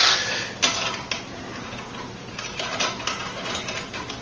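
Small steel parts of an M1 Garand trigger group clicking and clinking against the trigger housing as they are fitted by hand: one sharp clink at the start, the loudest, then scattered lighter clicks.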